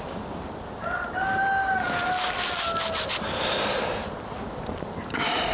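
A rooster crowing once, faintly: one held call of about two seconds that tails off, with a few light clicks over its end. Near the end comes a single sharp click or knock, the loudest sound.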